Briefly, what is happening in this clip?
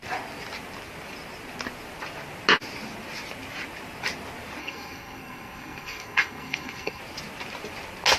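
Scattered sharp clicks and taps from a compact plastic multimeter being handled and fitted into its rubber holster.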